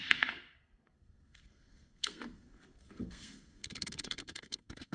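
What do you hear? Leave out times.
Hammer blows on the steel steering knuckle of a Deutz-Fahr Agrotron 100's front axle, knocking loose the tightly fitted tapered joint of the steering linkage.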